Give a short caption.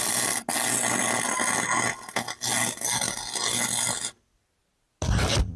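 Wire-feed arc welder crackling and spitting while welding steel.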